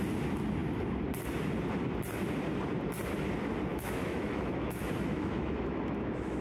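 Indoor aerial fireworks bursting under a stadium dome: a string of sharp bangs about one a second, each echoing off the roof, the last one about four and a half seconds in.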